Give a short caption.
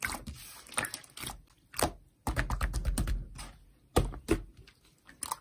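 Toy slime being squished, stretched and poked.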